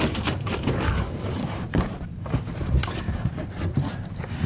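Cardboard box flaps being opened and the contents handled: faint rustling and scraping of cardboard, with a couple of light knocks about two and three seconds in.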